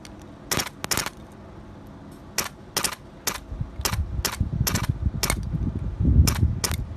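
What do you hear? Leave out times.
ARMY G36C gas blowback airsoft rifle firing single shots.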